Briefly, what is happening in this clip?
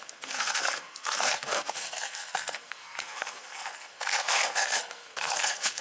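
Hand scoop scraping and spreading loose soil mixed with rice husks across a plastic plug seedling tray, pressing it into the cells. The result is a continuous, irregular gritty scratching and crackling.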